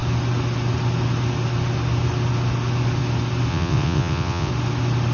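Steady low mechanical hum over an even hiss, unchanging in pitch and level.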